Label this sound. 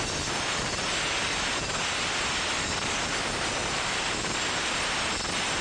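angle grinder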